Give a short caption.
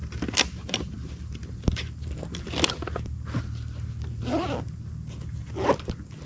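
Footsteps crunching irregularly on dry leaves and twigs along a forest trail, with scattered sharp cracks, over a steady low rumble.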